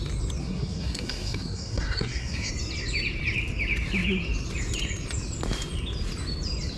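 Birds chirping steadily in a chorus of short, quick, falling notes, over a low rumble of wind and handling noise, with two sharp clicks close together a little under two seconds in.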